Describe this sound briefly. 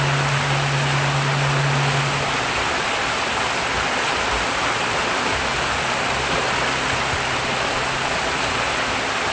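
Steady rush of water churning as it pours into and flows through a stone-lined pool.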